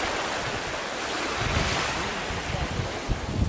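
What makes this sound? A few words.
ocean waves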